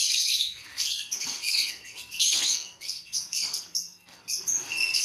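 Caged lovebirds chattering: a dense, overlapping run of quick, high-pitched chirps and calls.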